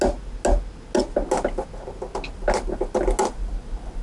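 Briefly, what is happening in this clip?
A small silicone whisk beats egg yolks in a ceramic bowl, its tines clicking and tapping against the bowl in quick, irregular strokes.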